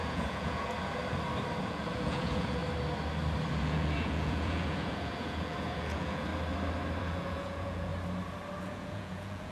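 NGT6WL Leoliner tram running on its rails and moving away: a low rumble with faint steady whines above it, loudest about three and a half seconds in, then fading.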